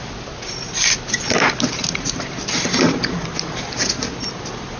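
Sheet of origami paper crinkling and rustling as it is folded and creased by hand: faint scattered crackles, with one sharper crackle about one and a half seconds in.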